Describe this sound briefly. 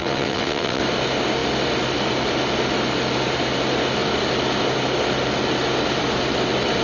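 Light single-engine propeller airplane's engine droning steadily in cruise, heard from inside the cockpit.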